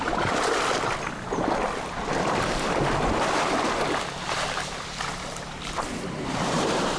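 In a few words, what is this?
waves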